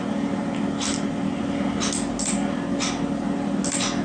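Computer mouse clicks, about seven short sharp clicks at irregular intervals, over a steady low electrical hum.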